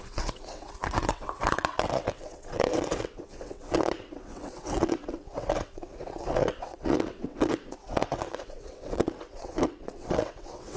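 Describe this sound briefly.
Hard, crunchy ice being bitten and chewed up close: many crisp cracks and crunches in quick succession as big bites break off a block of frozen coloured ice.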